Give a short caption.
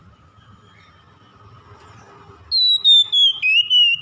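Oriental magpie-robin singing: two loud phrases of clear whistled notes, each phrase stepping down in pitch.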